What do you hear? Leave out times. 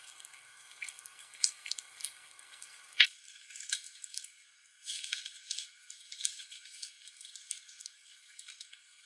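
Slime full of small foam beads (floam) being squeezed and stretched by hand.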